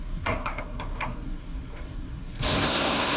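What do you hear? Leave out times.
Handheld power tool running in two bursts.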